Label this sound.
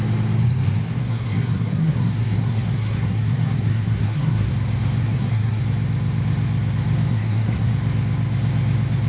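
car engine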